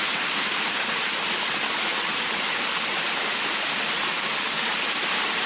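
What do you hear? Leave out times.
Small waterfall and shallow stream, water running steadily over rock ledges.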